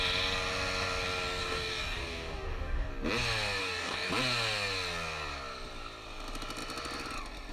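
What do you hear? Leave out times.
1996 Suzuki RM250 single-cylinder two-stroke dirt bike engine under way.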